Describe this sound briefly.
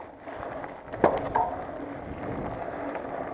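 Mountain bike descending a dry, stony dirt singletrack: a steady rumble of tyres rolling over the dirt.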